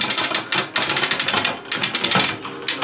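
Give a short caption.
A steady, fast mechanical rattle as a natural-fibre rope is pulled under rising load.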